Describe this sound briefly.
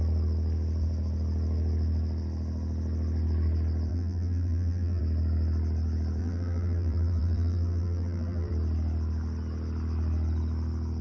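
A small fishing boat's engine running steadily under way at speed, a low droning hum that does not change. Insects chirp in a high band over it.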